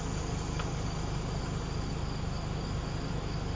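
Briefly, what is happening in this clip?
Pickup truck engine idling with a steady low rumble, under high-pitched insect chirping that pulses evenly.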